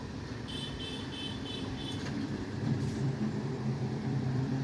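Electric multiple unit local train rolling past at close range, its wheels running over the rails in a steady rumble. A brief high pulsing squeal comes about a second in. From about three seconds in, a steady low hum grows louder as the powered coach draws near.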